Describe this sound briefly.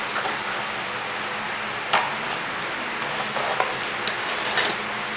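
Plastic accessory bags crinkling and a cardboard box and its insert being handled: a scatter of short rustles and taps over a steady background hiss.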